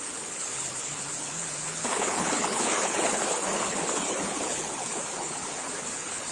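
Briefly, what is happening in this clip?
Waterfall in heavy rainy-season flow: a steady rush of falling water.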